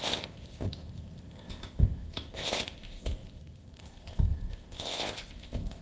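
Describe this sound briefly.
Deck of oracle cards being shuffled by hand: short papery swishes of the cards sliding together, coming at irregular intervals.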